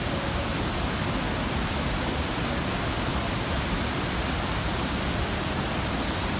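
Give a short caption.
Iguaçu Falls' waterfalls and rapids, a steady, loud rush of falling water.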